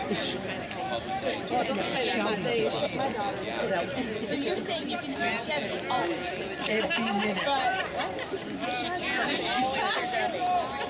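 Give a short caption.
Spectators talking indistinctly beside a lacrosse field.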